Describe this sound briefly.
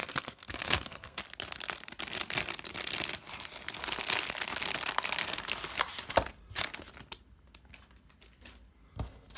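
Clear plastic packaging being crinkled and pulled open by hand.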